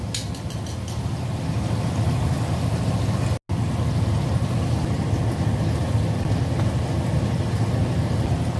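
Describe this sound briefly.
Flour-coated chicken pieces deep-frying in hot oil in a stainless steel wok: a steady sizzle and bubbling over a steady low hum.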